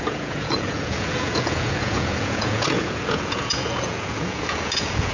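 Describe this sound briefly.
Abrasive paper rubbed in quick back-and-forth strokes over the shoe linings of a Honda Activa's centrifugal clutch, cleaning the clutch shoes.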